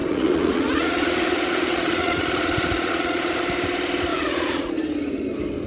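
A 1/10-scale RC semi truck's motor and transmission whining as it drives off: the whine rises in pitch as it speeds up, holds steady, then drops as it slows. It cuts off abruptly just before the end.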